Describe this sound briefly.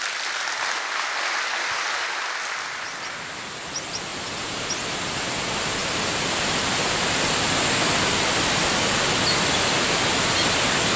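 Steady rushing-water ambience of a waterfall, with a few short, faint high chirps scattered through it.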